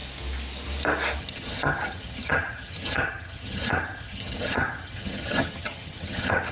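Chef's knife slicing an onion into thin strips on a wooden cutting board: about eight sharp knocks of the blade reaching the board, roughly one every three-quarters of a second.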